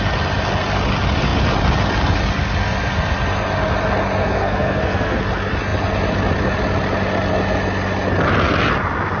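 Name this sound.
vehicle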